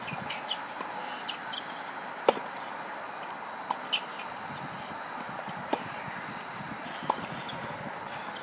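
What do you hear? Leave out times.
Tennis ball hit back and forth in a rally.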